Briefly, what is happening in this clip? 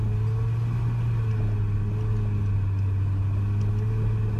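SsangYong Rexton engine running steadily at low speed, heard from inside the cabin as a low drone that shifts in pitch a few times.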